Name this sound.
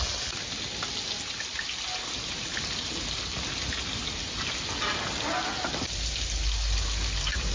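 frying meat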